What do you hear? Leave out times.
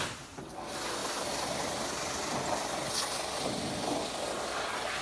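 Pressure washer spraying a high-pressure jet of water onto a boat engine.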